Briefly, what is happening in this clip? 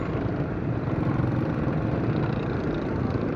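Dense city street traffic, the steady running of many motorcycle and car engines.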